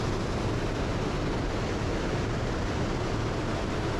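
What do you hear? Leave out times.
Buttermilk Falls, a cascading waterfall, with its water rushing down in a loud, steady, unbroken wash of sound that does not change.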